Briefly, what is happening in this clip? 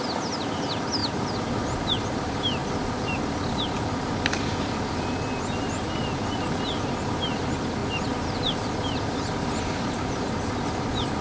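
Birds calling in the background, many short whistled chirps and quick sweeps, over steady low outdoor background noise.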